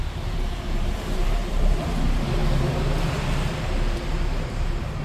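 Street traffic on a wet road: a motor vehicle's engine hum and tyre hiss, swelling to its loudest around two to four seconds in, over a low rumble of wind on the microphone.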